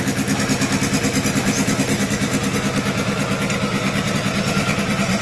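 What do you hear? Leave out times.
JCB crawler excavator's diesel engine running steadily under working load, its note shifting a little as the arm and bucket work.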